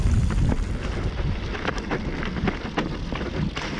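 Mountain bike riding fast down a leaf-covered dirt and mud trail: tyres running over dry leaves and soil while the bike rattles with many short clicks and knocks over bumps. Wind rumbles on the microphone, heaviest in the first second.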